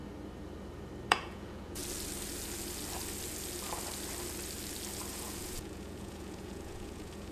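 A knife knocks once, sharply, on a wooden cutting board while slicing avocado. Then, from about two seconds in, the just-baked casserole sizzles in its hot cast-iron pan for about four seconds, starting and stopping abruptly.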